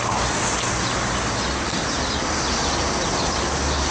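Outdoor city-park ambience: a steady low hum of traffic under small birds chirping, with one short, sharp call-like sound right at the start that drops in pitch.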